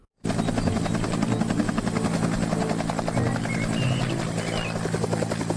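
Bell UH-1 Huey helicopter in flight, its two-bladed main rotor beating in a fast, steady chop over the engine's hum. It starts about half a second in.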